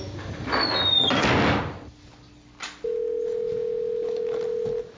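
A loud rush of noise that swells and dies away within the first two seconds, then a steady telephone dial tone held for about two seconds.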